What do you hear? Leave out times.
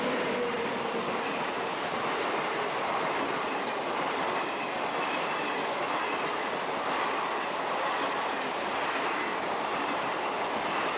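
A 24-coach express train, hauled by a WAP-7 electric locomotive, running through as it picks up speed.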